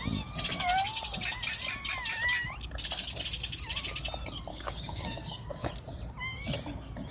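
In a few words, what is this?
puppy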